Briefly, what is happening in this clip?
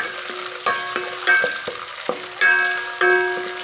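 Chopped garlic and onions sizzling in hot oil in a pot, with a steady hiss.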